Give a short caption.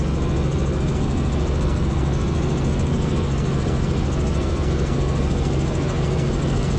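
Helicopter engine and rotor noise heard inside the cabin in flight: a loud, steady drone with a strong low hum.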